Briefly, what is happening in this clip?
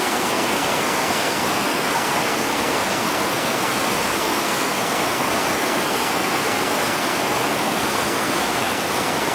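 Steady, loud rushing of whitewater pouring over a seven-foot river falls and through the rapid below it.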